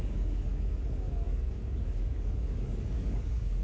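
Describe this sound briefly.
Loud, steady drone of a jump plane's engine and propeller with rushing air, heard inside the cabin.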